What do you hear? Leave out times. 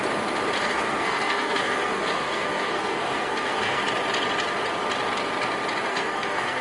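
NSW 40 class diesel-electric locomotive running light engine and working uphill on the grade. Its engine note and wheel noise are steady and fade slowly as it draws away.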